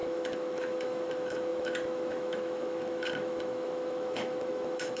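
Small, irregular clicks and taps of needle-nose pliers and fingers against plastic and metal parts as a tiny coax plug is worked into a flat connector on a radio's circuit board. About half a dozen clicks, unevenly spaced, over a steady electrical hum.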